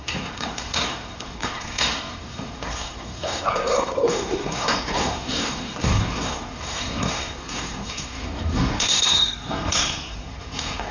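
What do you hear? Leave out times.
Hand tools and metal parts clicking and knocking in irregular short taps while an electric kids' ATV is assembled.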